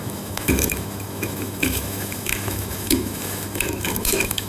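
A sommelier's knife cutting the foil capsule around the neck of a wine bottle: faint scratching and scraping with scattered small clicks, and a sharper click near the end.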